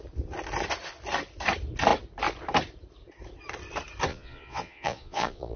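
Irregular sharp clicks and knocks, two or three a second, the loudest about one and a half and two and a half seconds in.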